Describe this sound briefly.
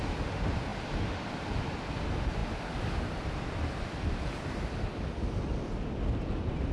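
Surf breaking on a beach, with wind buffeting the microphone.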